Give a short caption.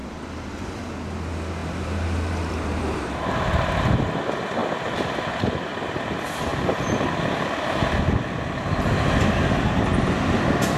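Steady road-traffic noise.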